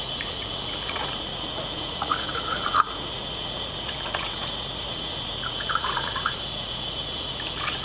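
Green tea poured from a red clay kyusu teapot into small glass cups, in short intermittent trickles and drips. A steady high-pitched whine runs underneath.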